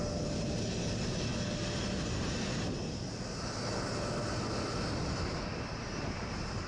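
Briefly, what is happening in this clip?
Jet aircraft engine noise: a loud, steady rush.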